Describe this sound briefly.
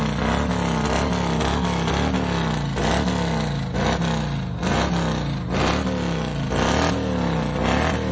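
Motorcycle engine revved over and over in quick throttle blips.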